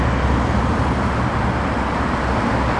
Crossing the road at Broadway and i believe Penn